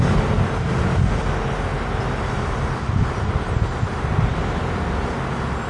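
Steady low outdoor rumble of background noise with no distinct events, of the kind PANN places with road traffic.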